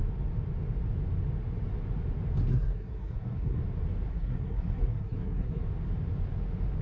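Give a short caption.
Steady low road and tyre rumble with wind noise inside the cabin of a 2023 Tesla Model 3 RWD at highway speed. Being electric, it has no engine sound.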